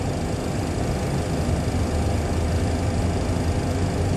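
Steady engine and airflow noise in a Boeing 737 Classic simulator cockpit while engine number 1 spools up during its start, with a low hum that grows stronger near the end.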